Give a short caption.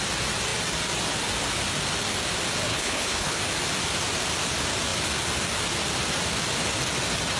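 Wide waterfall in heavy flow, several cascades pouring over a rock ledge: a loud, steady rush of water.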